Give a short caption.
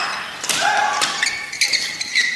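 Badminton rally: a string of sharp racket strikes on the shuttlecock, with short rising squeaks of court shoes on the floor between the hits.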